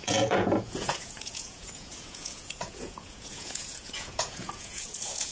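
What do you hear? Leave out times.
Clattering knocks and scratchy rubbing as a singed trotter is scrubbed by hand against the bottom of a basin to clean off the charred hair.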